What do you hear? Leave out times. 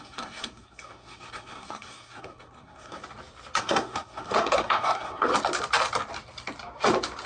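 Cardboard product box and plastic packaging being opened and handled.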